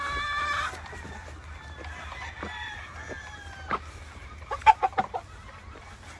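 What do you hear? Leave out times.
Several gamefowl roosters clucking and crowing in their pens.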